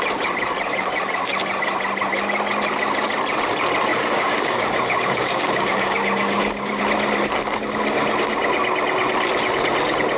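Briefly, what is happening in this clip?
Car driving on a snow-covered road, heard from inside the cabin: a steady dense noise from engine, tyres and road, with a low engine hum that slowly rises and falls in pitch.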